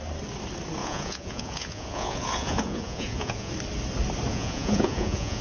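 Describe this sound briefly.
Steady low rumble of a busy airport terminal and escalator.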